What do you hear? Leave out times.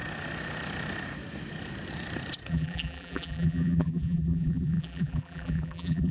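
Strong wind buffeting the microphone: a loud, continuous low rumble that swells and drops in gusts, with faint steady high tones behind it.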